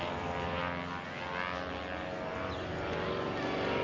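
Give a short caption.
Beech 18's two nine-cylinder Pratt & Whitney R-985 radial engines and propellers droning through an aerobatic routine. The pitch keeps shifting up and down as the plane manoeuvres.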